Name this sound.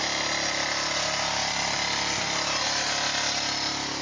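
generator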